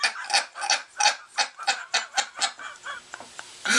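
A man laughing uncontrollably in a rapid string of short, breathless gasps, about five a second. The laugh tails off into fainter, wheezing catches for the last second or so.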